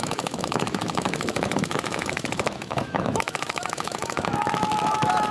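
Rapid paintball marker fire, many shots a second from several guns at once, with a brief lull about two and a half seconds in.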